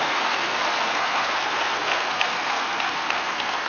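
A large audience clapping steadily.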